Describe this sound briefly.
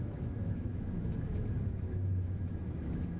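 Scania K310UB bus's 8.9-litre five-cylinder diesel and ZF Ecomat six-speed automatic gearbox heard from on board while driving, with a whine that slides slowly in pitch.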